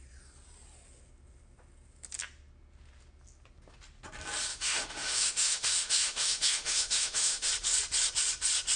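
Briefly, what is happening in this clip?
Sandpaper rubbed by hand in rapid back-and-forth strokes along a new wooden axe handle, stripping off its factory lacquer.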